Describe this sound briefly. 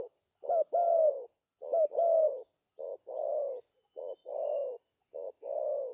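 Spotted dove cooing: a loud, steady run of low coos repeated in quick succession without a pause.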